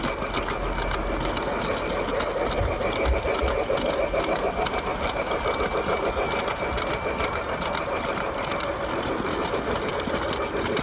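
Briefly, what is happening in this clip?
Small electric motor of a toy train running steadily, a constant whirring buzz with a fast, dense rattle from its gears and wheels on the track.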